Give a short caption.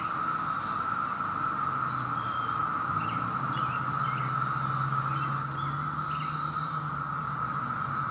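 Chorus of 17-year periodical cicadas: a steady, unbroken drone, with short bird chirps scattered over it.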